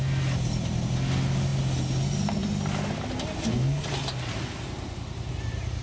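An off-road truck's engine pulling under load while rock crawling, holding a steady pitch, then revving up briefly about three and a half seconds in before easing off.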